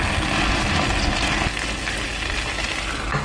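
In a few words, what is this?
rice pot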